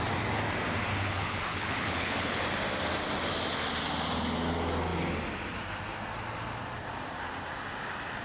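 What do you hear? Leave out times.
Street traffic on wet, slushy asphalt: cars and trolleybuses passing with a steady hiss of tyres on the wet road.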